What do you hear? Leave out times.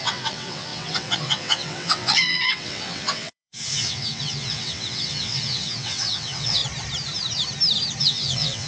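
A crowd of young chicks peeping nonstop: a dense chorus of short, high, falling cheeps.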